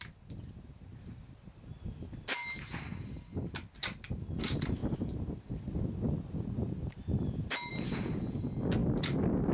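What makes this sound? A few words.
rifle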